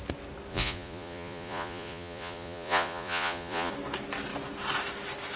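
Hands handling a DeWalt DCM575 cordless chainsaw's black plastic side cover, making a series of sharp clicks and knocks, loudest twice about half a second in, with lighter clicking and rattling later on.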